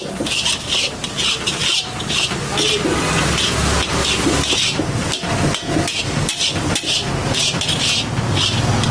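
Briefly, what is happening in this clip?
Metal spatula scraping and knocking against an iron kadai, stroke after stroke, as a thick moong dal filling is stirred and roasted.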